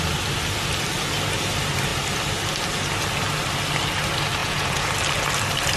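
Lamb and onions sizzling steadily in a frying pan, a fine crackling hiss. Near the end the sizzle grows louder as a saffron-coloured liquid is poured into the pan.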